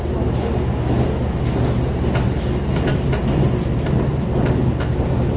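Running sound of a Taiwan Railway EMU700 electric multiple unit, heard from inside the carriage while under way: a steady low rumble from the wheels on the track, with scattered short clicks.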